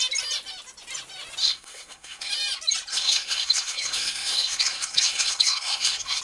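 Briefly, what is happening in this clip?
A flock of zebra finches calling over one another.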